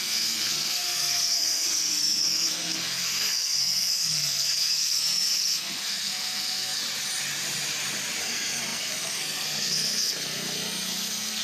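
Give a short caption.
A hammer driving a metal punch against a motorcycle clutch basket.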